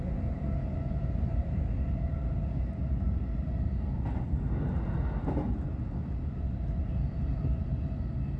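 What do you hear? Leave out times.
Electric commuter train running on the rails, heard from inside the front car: a steady low rumble of wheels on track with a steady high whine over it and a few brief louder swells.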